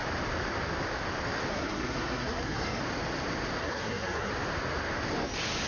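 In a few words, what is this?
wind noise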